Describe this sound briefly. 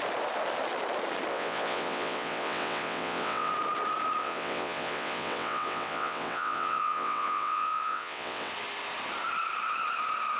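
1980 Ford Fiesta SuperSport at speed on a race circuit, heard from on board: a steady rush of wind and road noise.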